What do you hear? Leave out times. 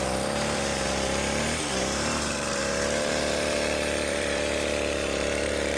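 Stihl two-stroke chainsaw running at high revs while ripping a log lengthwise along the grain. The engine note dips briefly and recovers several times as the revs change.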